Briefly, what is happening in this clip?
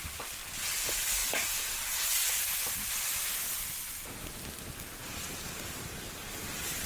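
Chopped tomatoes frying in a black steel pan, sizzling with a hiss that swells and fades as a wooden spoon stirs them. Sharp clicks sound now and then.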